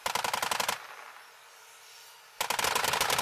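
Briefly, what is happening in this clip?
Machine guns firing in about eight bursts of rapid fire.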